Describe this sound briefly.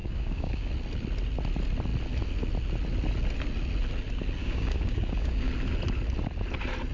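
Mountain bike rolling fast over a dirt singletrack: continuous rumble and rattle of tyres and frame, with wind buffeting the chest-mounted camera's microphone and a few sharp knocks from bumps.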